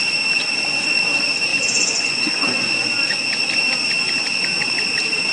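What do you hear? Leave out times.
Steady, high-pitched drone of insects, a continuous chorus of shrill tones.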